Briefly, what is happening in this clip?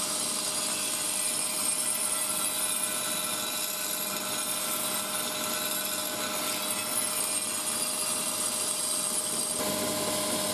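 Hand rubbing and rasping on the wooden handle of a cleaver during hand finishing, changing abruptly where the footage is cut.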